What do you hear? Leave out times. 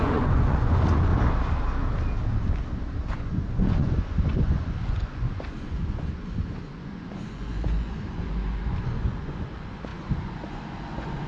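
Road traffic on a town street.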